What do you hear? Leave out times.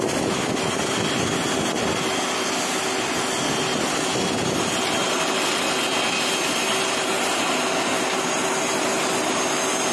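A parked airliner's turbines running: a steady rushing hiss with a constant high whine.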